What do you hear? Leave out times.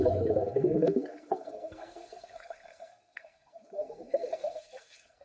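Water gurgling and bubbling over an underwater camera.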